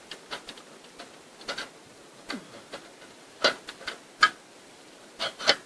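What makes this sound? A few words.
clicks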